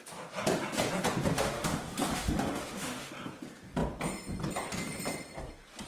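A young man's loud, strained groaning and yelling, faked stomach distress. Scuffing footsteps can be heard as he hurries off.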